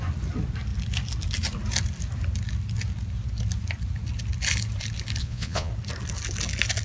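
A cat biting, chewing and clawing at a small toy: scattered soft crinkles, crunches and scratches, with a sharp tap right at the start and a steady low hum underneath.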